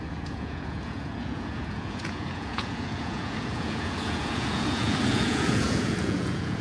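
A car drives up a narrow street and passes close by, its engine and tyre noise swelling to a peak about five seconds in and then fading.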